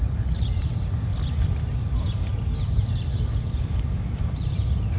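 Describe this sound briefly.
Outdoor ambience between pitches: small birds chirping in short, sweeping calls over a steady low rumble.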